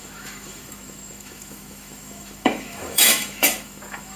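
Steel ladle and spoon clinking against the aluminium pressure cooker and a steel plate as ground spices are tipped into the dal and stirred in. About five sharp clinks in the second half, the loudest about three seconds in.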